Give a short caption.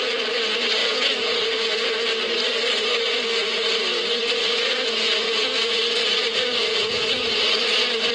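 Many honeybees flying around a hive in a dense cloud, their buzzing merging into one steady, unbroken hum.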